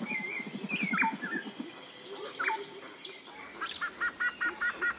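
Several birds chirping and calling: short whistles, downward-sweeping calls, a rapid low pulsing trill in the first two seconds and a quick run of repeated two-note calls near the end, over a faint steady high hiss.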